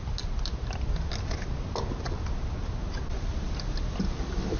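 A few sharp plastic clicks and light rattles as an ignition coil and its wiring connectors are handled and fitted onto the engine.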